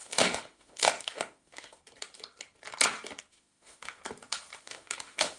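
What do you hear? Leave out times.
Plastic protective film and strapping tape crinkling and tearing as they are peeled off a 3D printer's glass door.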